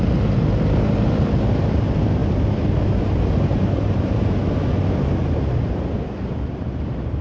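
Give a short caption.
Bajaj Dominar 400's single-cylinder engine running on the move, with wind rushing over the microphone.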